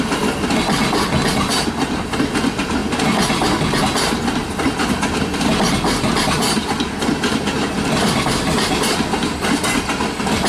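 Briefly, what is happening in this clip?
Freight train of oil tank cars rolling past: a steady rumble of steel wheels on rail, with regular clicks as the wheels pass over the rail joints.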